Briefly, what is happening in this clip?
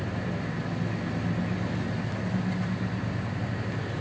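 An engine running steadily, a low even hum that does not change.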